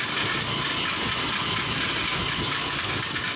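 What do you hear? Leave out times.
Steady rush of wind and engine noise from a moving motorcycle, heard from on board.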